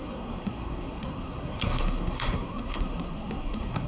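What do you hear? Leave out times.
Computer keyboard keystrokes.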